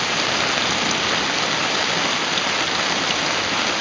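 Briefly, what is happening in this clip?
Water pattering steadily on a DIY silnylon tarp and running off its edge onto wet grass, sounding like steady rain.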